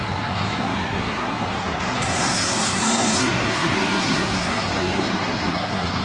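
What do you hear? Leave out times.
Steady rush of road traffic from an expressway: a continuous wash of engine and tyre noise with no single vehicle standing out.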